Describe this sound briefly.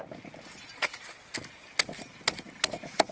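Kitchen clatter.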